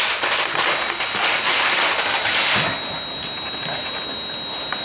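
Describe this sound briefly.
German Shepherd puppies scampering and tussling on a hard tiled floor, their claws clicking and scrabbling in two bursts of rapid clicks with a quieter stretch between.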